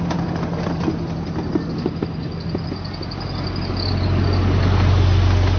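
A miniature railway locomotive and its loaded ride-on passenger cars approaching and passing close by. A low steady engine hum builds to its loudest about four and a half seconds in as the train goes by. A faint high wheel squeal sounds before it.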